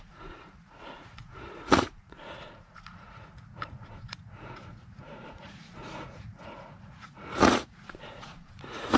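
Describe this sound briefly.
A trapping tool chopping and scraping in wet, muddy soil as a trap bed is dug out: irregular crunches and scrapes with about half a dozen louder knocks spread through.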